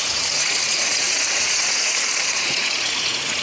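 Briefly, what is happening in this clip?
Floured chicken pieces deep-frying in a pot of hot oil, a steady sizzle.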